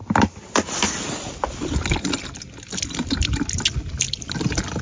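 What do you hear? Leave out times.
Used cooking oil poured from a cast-iron skillet into a plastic bottle, the liquid trickling in as the bottle fills.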